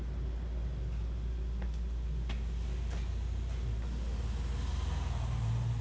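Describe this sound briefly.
A motor vehicle's engine idling close by: a steady low rumble.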